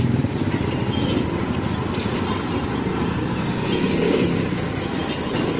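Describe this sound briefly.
Light road traffic going by: motorcycle engines running past in a steady hum, with a few light metallic clinks and rattles from the bikes and rickshaws.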